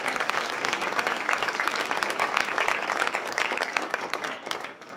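Audience applauding, many people clapping at once, fading out near the end.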